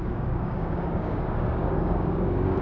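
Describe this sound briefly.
City street traffic: a steady low rumble of vehicles.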